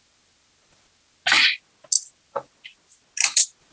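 A few faint computer keyboard keystrokes: about half a dozen separate clicks, starting about one and a half seconds in.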